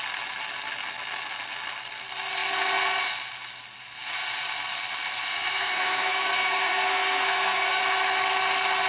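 Roberts Rambler transistor radio's speaker hissing on medium wave, with the signal generator's steady low test tone coming through. The tone drops out near the start, comes back briefly about two seconds in, then returns and holds from about five seconds in as the set is tuned for maximum output during RF alignment.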